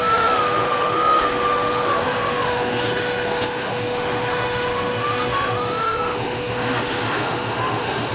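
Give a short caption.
Vacuum cleaner running steadily as its hose and upholstery tool are stroked across fabric sofa cushions.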